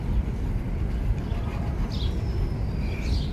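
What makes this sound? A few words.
bird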